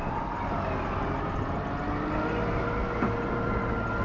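Tractor diesel engines working hard under load as one tractor tows another, stuck with a loaded muck spreader, out of a waterlogged field on a rope. A steady engine rumble with whining tones that drift slowly up and down in pitch.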